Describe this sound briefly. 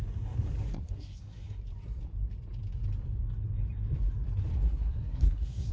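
Car driving along a city street.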